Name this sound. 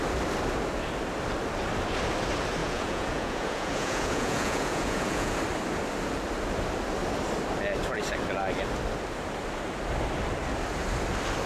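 ocean waves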